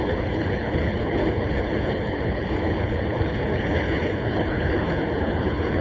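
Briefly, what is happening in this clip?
Steady rush of rain and road noise heard inside a car's cabin in a thunderstorm, even throughout with no sudden cracks or claps.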